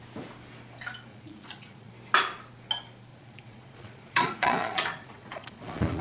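Metal spoons and a ladle clinking and scraping against ceramic bowls and a cooking pot, in a string of sharp clinks. Heavier knocks and scraping come near the end.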